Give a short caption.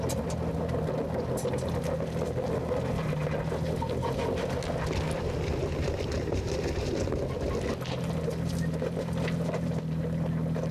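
2020 Toyota 4Runner TRD Pro's 4.0-litre V6 running steadily under load as it climbs a gravel and rock trail, holding one even pitch.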